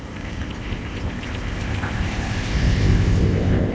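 A motor vehicle driving past close by, a low rumble with tyre and engine noise that swells over about three seconds and drops away suddenly near the end.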